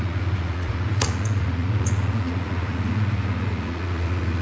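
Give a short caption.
Steady low room hum.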